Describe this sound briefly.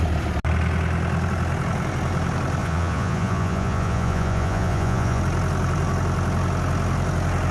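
Farm tractor engine running steadily while the tractor mows through tall grass, heard from the driver's seat.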